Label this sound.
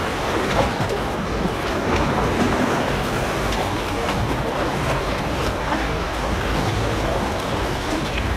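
waves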